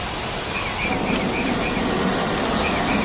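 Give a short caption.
Small birds chirping in repeated quick trills over a steady outdoor hiss.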